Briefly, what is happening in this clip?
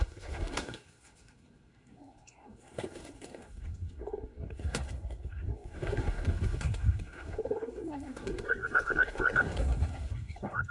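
Transylvanian double-crested tumbler pigeons cooing repeatedly, with several loud bursts of wing flapping.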